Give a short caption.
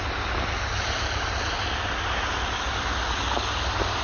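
A box truck driving past on a slushy road, its tyres running through wet snow, under a steady low rumble of wind on the microphone.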